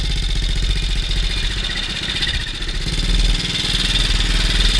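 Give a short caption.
BSA C15 Star 250's single-cylinder four-stroke engine running, its level rising and falling.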